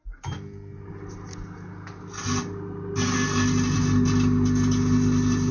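Microwave oven switching on and running with a steady hum. About two and a half seconds in, a loud crackling buzz of electrical arcing from bits of kitchen foil inside begins and keeps going.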